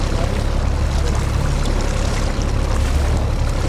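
Small boat's outboard motor running steadily at trolling speed, under a steady rush of wind and water noise.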